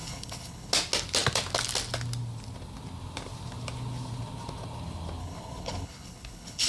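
A quick run of sharp knocks and rattles as a freshly filled plant pot is set down and shaken to settle the potting mix, followed by a low steady hum that cuts off about five and a half seconds in.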